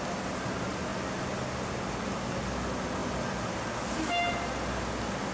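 Fire engine's diesel idling steadily in the station bay, with one short horn toot about four seconds in.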